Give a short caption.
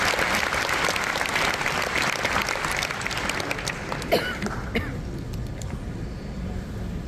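Audience applauding in a large hall.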